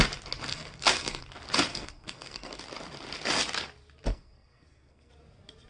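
Plastic bag packaging crinkling in irregular bursts as a sweatshirt is handled and pulled out of its clear plastic wrapper, with a couple of sharp knocks; it goes much quieter about three and a half seconds in.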